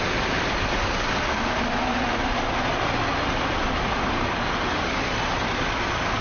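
Steady city road traffic, with a motor vehicle passing that swells a little louder about two to three seconds in.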